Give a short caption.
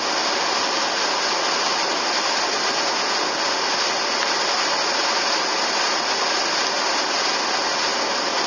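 Steady road, wind and engine noise of a car driving at speed, heard from inside the car as an even hiss.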